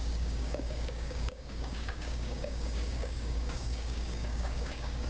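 A steady, even hiss with a low hum beneath it, dipping briefly about a second in.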